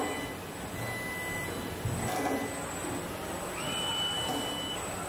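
Car body-shop production line running: industrial robot arms and line machinery give a steady mechanical hiss and hum with soft rises and falls. A steady high tone sounds for about a second near the end.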